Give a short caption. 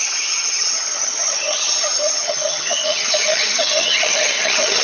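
Morning chorus of several birds over a steady high insect trill.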